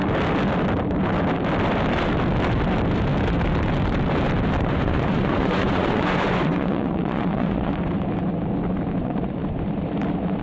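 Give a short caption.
An iceboat running at speed over lake ice: a loud, steady noise from its runners on the ice, mixed with wind on the microphone.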